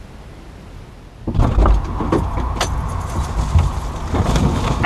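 A vehicle door opens about one and a half seconds in and lets in outside noise. A person then climbs into the seat, with thumps, knocks and clicks as they settle in.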